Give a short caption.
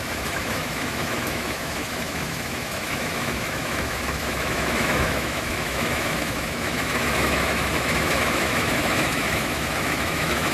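Heavy rain falling steadily, heard from under a fabric awning, with gentle swells in intensity.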